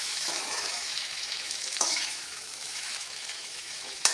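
Potatoes and lobia beans sizzling in oil and masala in an iron kadhai while a steel spoon stirs and scrapes them, with a sharp knock of the spoon on the pan about two seconds in and again near the end.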